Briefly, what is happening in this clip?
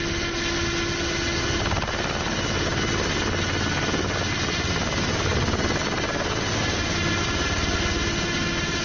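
Ultrasport 496 single-seat light helicopter hovering low and close overhead.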